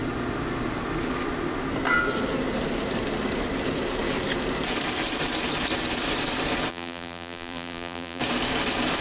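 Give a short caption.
Food sizzling in a hot frying pan: minced garlic frying in oil.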